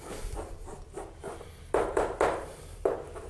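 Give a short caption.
Writing on a board.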